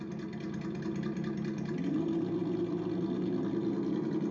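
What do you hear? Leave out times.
Reely Double Boost sound simulator playing a simulated engine through the small speaker of an RC crawler, its pitch following the throttle.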